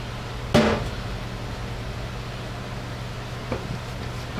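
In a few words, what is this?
rag wiping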